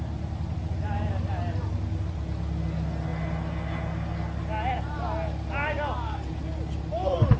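A steady low engine drone, with people's voices calling out excitedly several times, most densely about four and a half to six seconds in.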